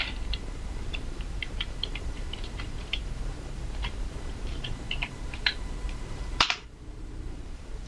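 Typing on a computer keyboard: a run of quick keystrokes, then one louder click about two-thirds of the way in.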